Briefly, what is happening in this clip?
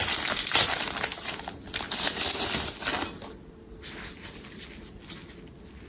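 Foil candy wrapper crinkling as it is opened and the sour paper candy strip is pulled out.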